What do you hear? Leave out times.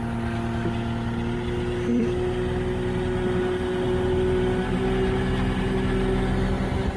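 Caterpillar 242D skid steer's diesel engine running steadily under hydraulic work, its pitch drifting a little as the boom moves a steel snow plow hung from a chain.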